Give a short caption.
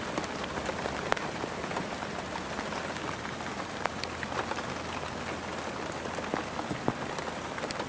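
Steady rain falling, with individual drops tapping sharply close by every so often.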